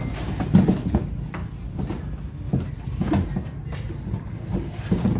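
Cardboard speaker boxes and a loudspeaker cabinet being handled: box flaps folded shut and the cabinet shifted, giving scattered knocks and thumps, the loudest about a second in.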